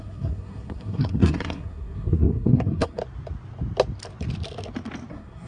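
Irregular plastic clicks and knocks as a reacher-grabber tool's jaws and shaft bump and scrape against a small plastic bin on the pavement, over a low rumble of handling noise.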